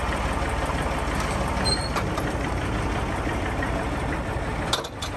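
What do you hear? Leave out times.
Ruston-Bucyrus 10-RB cable-operated face shovel working, its engine running steadily under load. Sharp metallic clanks come through now and then as it digs.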